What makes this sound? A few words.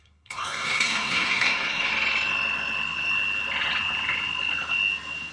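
hand mixer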